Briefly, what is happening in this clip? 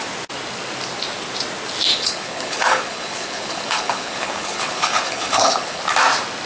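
Adhesive tape being pulled off its roll and torn into short strips by hand, a run of short crackling rips and clicks.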